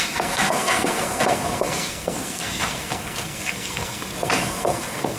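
Dry-erase marker tapping and scratching on a whiteboard as numbers are written: an irregular run of short, sharp taps, sparser in the middle.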